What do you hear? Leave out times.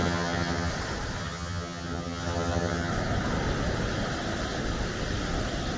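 Sea waves breaking and washing up the beach.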